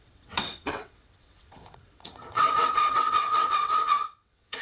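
A hand file rasping across the end of an 8 mm threaded rod held in a bench vise: two long, slow strokes with a steady ringing tone through each, cutting a flat for a hexagon end. Two sharp knocks come about half a second in, before the strokes.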